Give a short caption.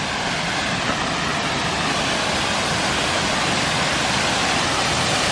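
Rushing water of a small waterfall pouring over a concrete dam: a steady hiss that grows louder throughout.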